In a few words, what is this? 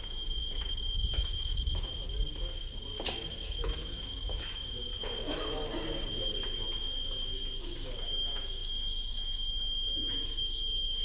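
Geiger counter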